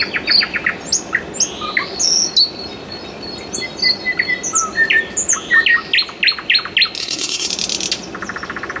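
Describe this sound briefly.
Common nightingale singing.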